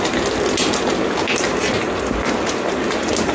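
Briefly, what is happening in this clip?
Pineapple jam boiling hard in a pan, its thick bubbles bursting with many irregular pops and spatters over a steady hiss.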